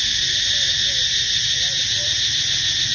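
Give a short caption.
Steady insect chorus, a shrill drone in several high bands.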